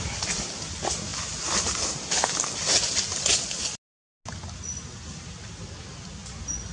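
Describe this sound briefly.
A run of irregular soft clicks and rustles from macaques handling and grooming in a tree.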